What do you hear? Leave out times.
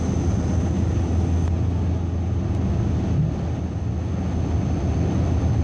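ATR 72 turboprop engine and six-blade propeller droning steadily in flight, heard from inside the cabin next to the engine.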